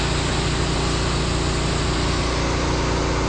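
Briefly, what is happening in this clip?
Fire hose nozzle spraying water into a burning Bobcat skid steer, a steady hiss over the constant drone of a running engine.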